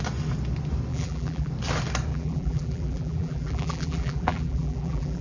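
Soft rustling and brief scratchy sounds of a fabric dog vest being pulled snug and smoothed over a dog's body, over a low steady hum.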